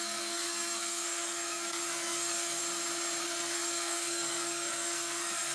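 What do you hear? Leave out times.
CNC router spindle running at a steady whine as a fine tapered cutter mills a relief into a plastic rain pipe on a rotary fourth axis, with a hiss of cutting throughout.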